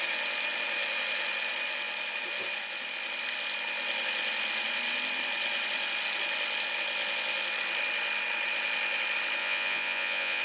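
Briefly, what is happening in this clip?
Usha Dream Maker 120 computerized sewing machine running steadily at speed, its motor giving a steady whine as the needle sews a decorative embroidery stitch.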